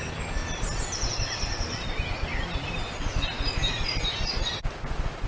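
Several small birds singing and chirping in short whistled notes, with a rapid trill about a second in, over a steady low rumbling noise. The birdsong stops about four and a half seconds in, leaving only the low noise.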